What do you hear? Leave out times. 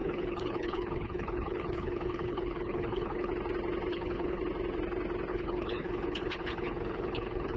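Mahindra 575 DI 45 hp diesel tractor running steadily under load, driving a rotavator through the soil, with an even, unbroken hum.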